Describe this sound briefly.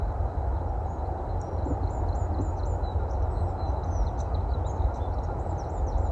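Steady low outdoor rumble.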